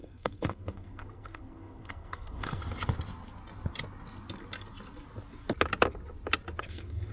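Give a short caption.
Wiring harness, cables and plastic connectors being handled: scattered clicks, taps and light rattles at irregular intervals, over a low steady rumble.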